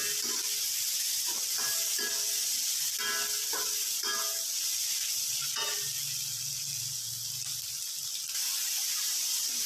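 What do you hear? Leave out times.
Sliced vegetables sizzling in hot oil in a steel wok.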